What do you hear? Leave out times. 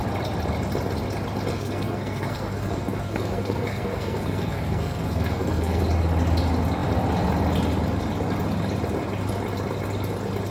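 Steady trickling, running water over a low steady hum, swelling slightly a couple of times.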